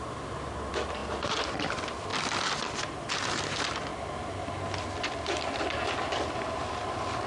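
Steady low room hum, with irregular clusters of short clicks and rustles in the first three quarters.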